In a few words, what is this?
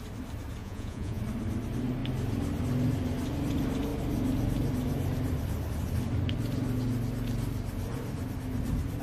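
pencil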